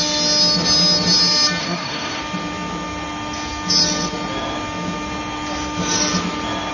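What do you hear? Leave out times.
CNC router spindle running with a steady whine while its small bit cuts grooves into an MDF board.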